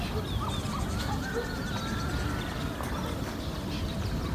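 Birds chirping and whistling, including one longer wavering whistle about one and a half seconds in, over a steady low rumble.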